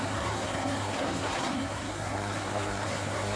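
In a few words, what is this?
tractor engine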